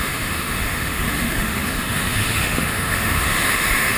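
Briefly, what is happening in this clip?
Surf washing over shoreline rocks, with wind rumbling on the microphone and a spinning reel being cranked steadily.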